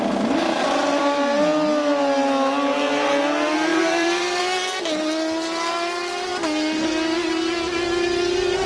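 Two superbikes, one a BMW S1000RR, accelerating hard at full throttle on a drag run. The engine note climbs in pitch and dips briefly at each upshift, several times through the second half.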